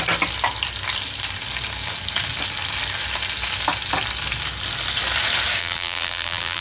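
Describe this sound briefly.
Sliced onions sizzling in hot oil over a tempering of mustard seeds, cumin and dried red chillies.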